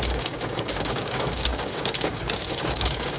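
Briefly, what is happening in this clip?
Hail drumming on a car's roof and windshield, heard from inside the cabin: a dense, continuous patter of many small sharp hits over a low rumble.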